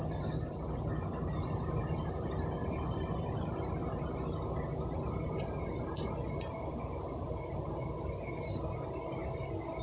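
Insects calling: short high-pitched chirps repeating about once or twice a second, over a steady low rumble.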